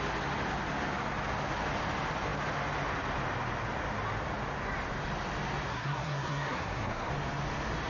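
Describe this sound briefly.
City traffic on a wet street: a steady hiss of tyres on wet pavement over a low engine hum, swelling and fading slowly as vehicles pass.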